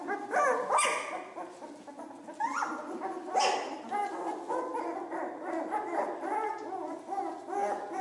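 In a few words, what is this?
puppy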